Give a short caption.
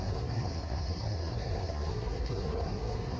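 Boeing 777 flight-deck noise while taxiing after landing: a steady low rumble with a hiss of air over it.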